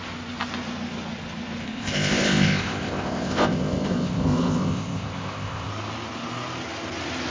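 A car engine over a steady hiss of rain. About two seconds in it grows louder, its note dropping and then climbing again, then it fades back under the rain.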